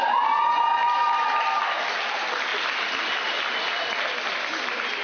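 Audience applauding in a large indoor hall, slowly fading towards the end. A few held high cries ring over the clapping in the first two seconds.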